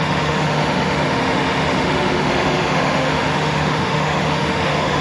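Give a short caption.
Wood-Mizer LT15 Wide portable band sawmill's engine running steadily.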